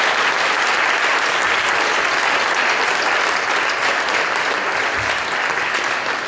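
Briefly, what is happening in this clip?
Audience and cast applauding, a dense patter of clapping that slowly dies down.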